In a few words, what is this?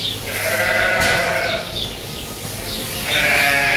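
sheep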